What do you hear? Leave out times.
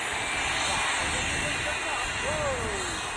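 Embraer Legacy 500 business jet taxiing past at close range, its twin turbofan engines running with a steady high-pitched whine.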